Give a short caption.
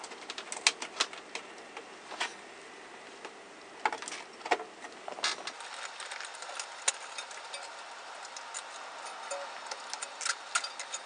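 Scattered small clicks and plastic rattles of hands pressing the lever-type speaker terminals on a Technics SU-V50 amplifier and pushing speaker wire into them.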